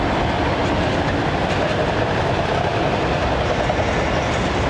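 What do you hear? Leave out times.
Freight train of autorack cars rolling past, steel wheels running on the rails.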